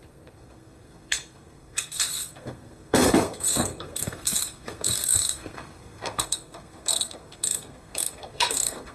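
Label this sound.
ratchet wrench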